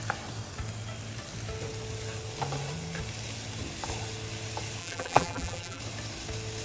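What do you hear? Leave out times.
Diced yellow capsicum and chicken sizzling in a non-stick frying pan, stirred with a wooden spatula. A few sharp taps of the spatula on the pan stand out.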